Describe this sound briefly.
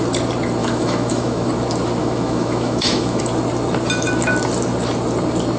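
Close-miked eating of roasted pork neck bones.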